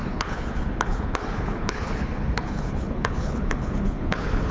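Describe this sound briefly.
Chalk writing on a blackboard: scratchy strokes with frequent sharp taps as characters and brackets are written, over a steady low background rumble.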